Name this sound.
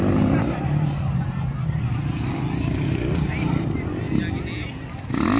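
dirt bike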